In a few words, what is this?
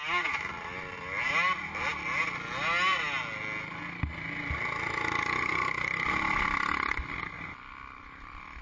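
dirt bike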